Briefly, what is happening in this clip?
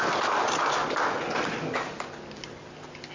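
Audience applauding.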